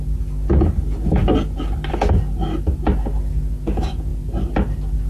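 Steel rods of a homemade electrolysis anode frame knocking and clattering against a plastic tub and a wooden block as they are set in place by hand: a scatter of sharp knocks, the loudest about a second in and again near two and a half seconds.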